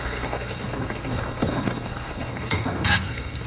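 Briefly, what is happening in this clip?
A flour tortilla sizzling steadily in hot oil in a cast-iron pan as it puffs up.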